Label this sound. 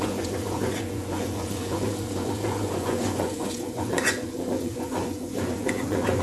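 frying pan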